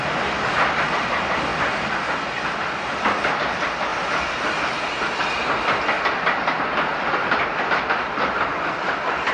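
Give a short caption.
Narrow-gauge steam train rolling into a station, its wheels clattering over the rail joints in a loud, continuous rumble.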